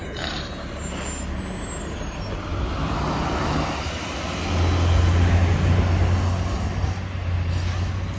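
A school bus engine running as the bus pulls away from the stop and drives off. It makes a steady low drone that grows louder about four and a half seconds in, then eases near the end.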